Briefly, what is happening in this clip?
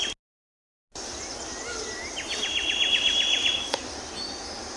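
Weaver birds calling.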